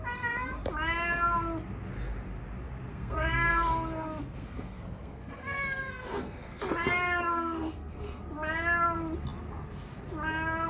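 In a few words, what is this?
cat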